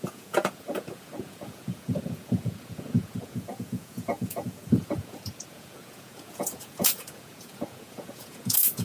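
Soft, glossy soap-and-glue slime being kneaded, stretched and folded by hand, giving a string of irregular wet squishes and small clicks as trapped air is squeezed out. Two sharper, louder pops come near the end.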